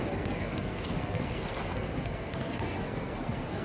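Basketball bounced a few separate times on an outdoor hard court before a free throw, over a steady murmur of spectators and open-air background noise.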